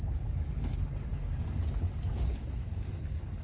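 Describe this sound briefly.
Car driving along a rough dirt road, heard from inside the cabin: a steady low rumble with scattered small knocks and rattles.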